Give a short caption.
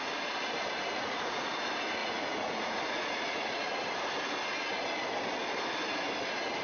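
EP20 electric locomotive approaching and passing at speed.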